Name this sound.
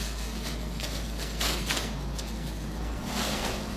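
plastic bag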